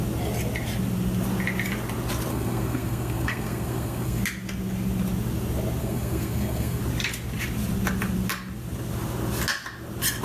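Clicks and light knocks of a plastic infrared thermometer case being handled and pried apart, a few scattered and several in quick succession near the end, over a steady low hum.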